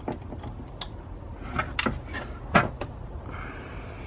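Scattered light metallic clicks and knocks of new bolts being fitted by hand into a crankshaft pulley.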